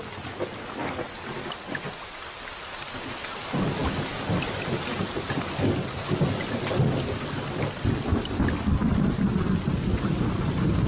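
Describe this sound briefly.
Thunderstorm: rain falling steadily, with repeated rolls of low thunder.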